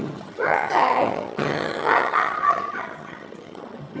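Actors' voices speaking lines loudly on a stage, in a large hall.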